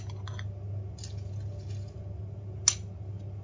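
Light clicks and taps of a glass spice jar as salt is tipped into a plastic chopper bowl, with one sharper glass clink about two and a half seconds in. A steady low hum runs underneath.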